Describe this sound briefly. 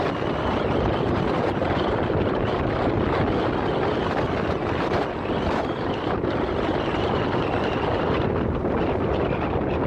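Wind buffeting the microphone and road rush while riding a Niu M+ Sport electric scooter at a steady cruise of about 45 km/h, with a faint high whine coming and going.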